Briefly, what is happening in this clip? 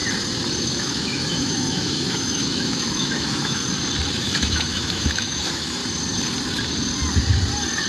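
Steady outdoor background noise with a thin, constant high tone, a few faint chirps, and several brief low thumps.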